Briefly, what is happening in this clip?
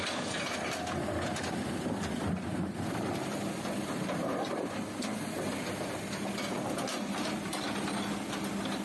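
Kobelco hydraulic excavator's diesel engine running steadily under load, with irregular clattering and knocking of broken rock as the bucket scoops it from the pile and dumps it into a steel dump-truck bed.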